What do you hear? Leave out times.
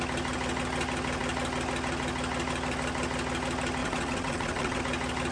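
Ford 555 backhoe's three-cylinder diesel engine running steadily, with no exhaust pipe fitted, so the raw exhaust blows straight out. The valves have just been re-lashed, and the valve train sounds good to the owner.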